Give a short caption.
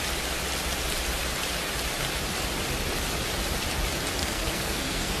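Steady rain sound, an even hiss that doesn't change.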